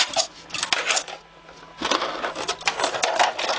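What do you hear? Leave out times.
Freshly 3D-printed plastic parts being taken off a printer's flexible build plate and set down on a bench with repeated clattering clicks and knocks. A plastic scraper rasps across the plate to clear leftover bits.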